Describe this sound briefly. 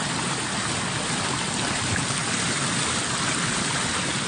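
Steady rush of river water pouring out through the pipes of a concrete culvert and churning into foam in the pool below.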